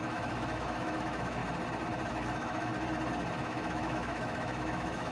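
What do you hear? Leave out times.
Keystone K-502 8mm movie projector running steadily: the even mechanical clatter of its film transport, recorded through a phone's microphone.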